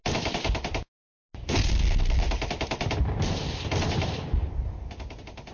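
Automatic gunfire: a short rapid burst, then a longer burst from about a second in that slowly dies away over the last few seconds.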